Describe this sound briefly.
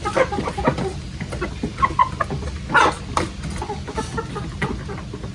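A flock of hens and roosters clucking while they peck at grain.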